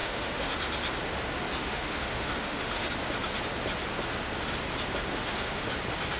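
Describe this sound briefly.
Marker pen writing on paper: faint, irregular scratching strokes of the tip over a low hiss.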